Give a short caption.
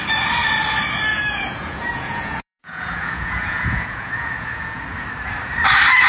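Roosters crowing, with clucking between the crows.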